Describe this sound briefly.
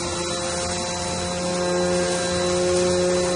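A vacuum cleaner running on shag carpet.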